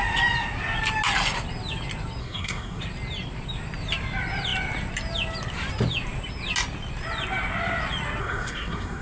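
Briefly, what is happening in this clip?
Roosters crowing several times.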